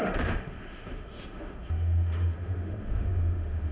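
A battery lead being plugged into a small electric outboard motor's wiring, heard as a sharp snap or knock just after the start, followed from about halfway by a low, steady hum.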